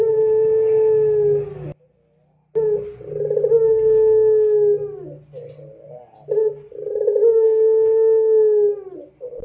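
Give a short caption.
Ringneck dove (puter) cooing loudly over and over: about eight long drawn-out coos, each ending in a falling note, with short pauses between them.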